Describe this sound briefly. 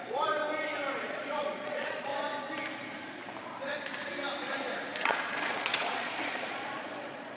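Voices talking in an echoing ice rink, with a few sharp knocks from goaltender training on the ice.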